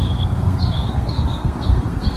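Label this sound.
chirping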